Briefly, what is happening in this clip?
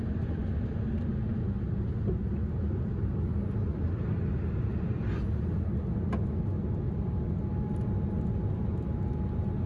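Boeing 787's GE GEnx turbofans at takeoff power, heard inside the cabin over the wing through the takeoff roll and liftoff.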